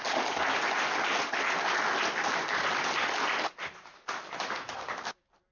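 Audience applauding. The applause thins out after about four seconds to a few scattered claps, then cuts off suddenly to silence.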